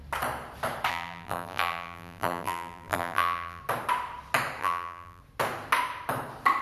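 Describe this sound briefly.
Table tennis rally.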